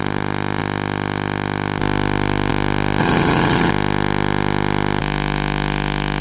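A steady hum made of several held tones, with no voices. Its make-up changes abruptly about one and a half seconds in and again about five seconds in.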